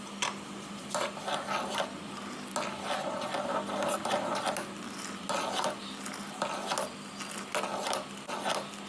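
Kitchen utensils clinking and scraping against a container: about a dozen sharp clicks, with short stretches of scraping between them.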